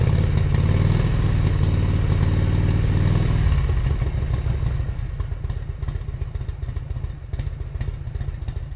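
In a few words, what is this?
motorcycle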